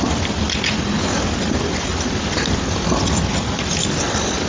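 Plastic parts of a knock-off oversized Studio Series Ratchet Transformers figure being handled and shifted, giving a handful of light, scattered clicks over a steady low hiss.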